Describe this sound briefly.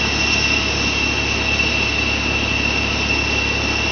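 Cessna 172's piston engine and propeller running steadily at low taxiing power, a constant low drone with a thin, steady high whine above it.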